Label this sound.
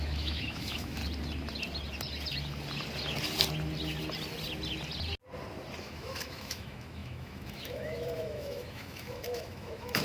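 chicken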